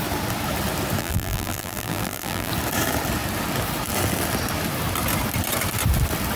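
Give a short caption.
Steady hiss of a portable gas stove burner and beef sizzling on a wire grill.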